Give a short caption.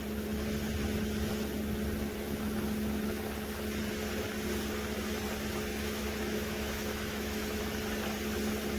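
Small fishing boat's engine running at a steady cruise while under way: a constant low rumble and hum under an even rushing hiss of wind and water.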